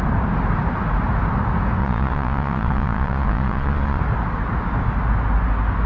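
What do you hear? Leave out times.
A golf club striking a ball from the tee.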